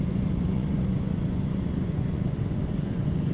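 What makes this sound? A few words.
motorcycle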